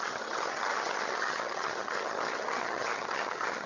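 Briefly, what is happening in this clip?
Audience applauding.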